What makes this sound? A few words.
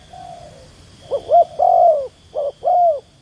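dove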